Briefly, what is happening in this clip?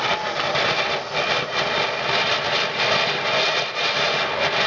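Ground fountain firework spraying sparks: a loud, steady hiss with fine crackling.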